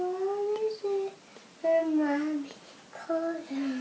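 A young boy singing a French nursery rhyme unaccompanied, in drawn-out notes broken by short pauses.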